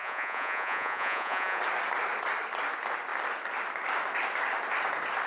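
A roomful of people applauding, many hands clapping in a steady, dense patter.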